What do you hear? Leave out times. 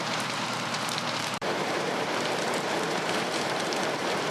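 Burning wood-frame house, the fire hissing and crackling with scattered sharp pops, over the steady hum of fire-truck engines running.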